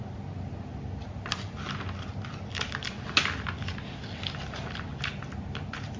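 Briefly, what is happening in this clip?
Plastic cat-treat pouch crinkling as it is handled and opened, in irregular short crackles.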